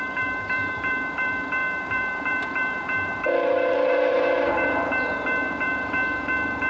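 Level-crossing warning bell ringing about three times a second as a Via Rail passenger train approaches. About halfway through, the train's horn sounds one blast of a little over a second, the loudest thing in the clip.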